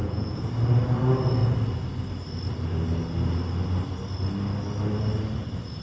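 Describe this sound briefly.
Crickets chirping steadily, a high insect trill with a pulsing top note.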